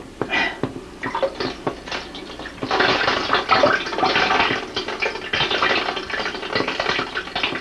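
Water splashing and running: a few short splashes, then a steady run of water for about five seconds starting about two and a half seconds in. Near the end there is a short, louder low sound that falls in pitch.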